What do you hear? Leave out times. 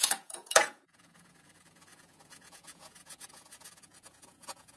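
Hand work on a foam model-plane build.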